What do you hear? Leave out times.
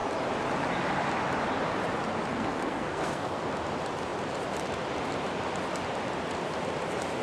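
River weir.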